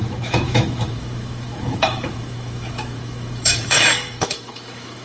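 A table knife scraping and clicking against the sides of a metal loaf pan, loosening baked oats stuck to the ungreased pan. Near four seconds in come two sharp metallic clinks, the loudest sounds here.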